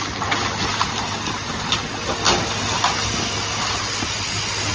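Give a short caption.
Hydraulic excavator's diesel engine running steadily as its bucket digs into demolition debris, with wood and block clattering and knocking several times.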